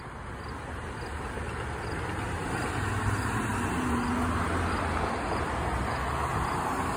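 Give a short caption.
Cars and a pickup truck driving over a railroad grade crossing.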